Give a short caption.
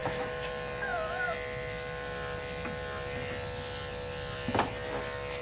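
Corded electric dog grooming clippers running with a steady buzz as they shave a dog's coat, with a few light clicks and knocks over it.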